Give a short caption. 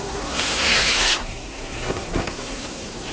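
A flock of ostriches bickering at the nest.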